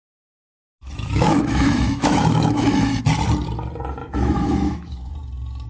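A loud lion's roar begins about half a second in and carries on for several seconds, easing to a weaker rumbling tail near the end.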